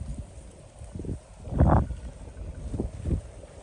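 Wind buffeting the microphone in irregular low rumbling gusts, with the strongest gust about two seconds in.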